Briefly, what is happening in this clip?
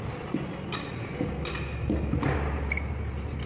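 A few light, separate clicks and knocks as a small electric motor and hand tools are handled on a workbench.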